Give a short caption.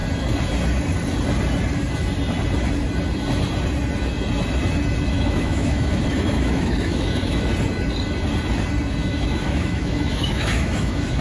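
Covered hopper cars of a Union Pacific grain train rolling steadily past at a grade crossing, their wheels clacking on the rails.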